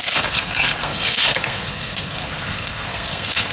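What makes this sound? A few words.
chicken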